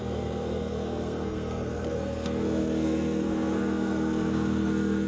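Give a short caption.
Pulsar 2300-watt inverter generator running steadily inside an aluminium toolbox, a constant engine hum.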